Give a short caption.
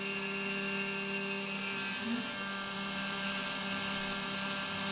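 Desktop CNC milling machine (model 7073) cutting aluminium: the spindle whines steadily at a high pitch as a small end mill cuts through the plate. Lower machine tones drop and shift in pitch several times as the cut moves.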